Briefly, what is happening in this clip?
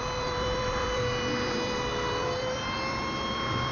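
Truck-mounted aerial work platform running its hydraulics as the boom moves the bucket: a steady, high whine over the truck's engine running.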